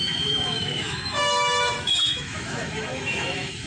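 A road vehicle's horn honks about one and a half seconds in for roughly half a second, then gives a brief second toot, over street chatter and traffic noise.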